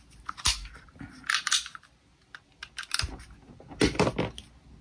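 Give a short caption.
Plastic shrink-wrap being slit and pulled off a deck of cards with a small utility knife: a string of sharp clicks and short scratchy crinkling rasps of the plastic.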